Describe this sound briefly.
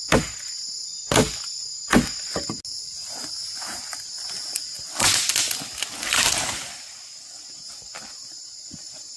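Chopping wood.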